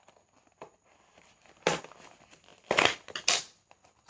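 A cardboard box being opened and a tripod in a black plastic bag pulled out of it: three short bursts of tearing, scraping and crinkling, one about two seconds in and two close together around three seconds in.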